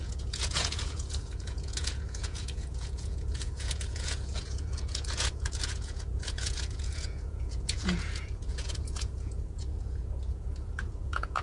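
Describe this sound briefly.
Clear plastic zipper bag crinkling irregularly as it is handled and opened.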